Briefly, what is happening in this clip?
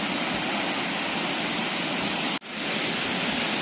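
Swollen river in spate, white water rushing steadily over rocks.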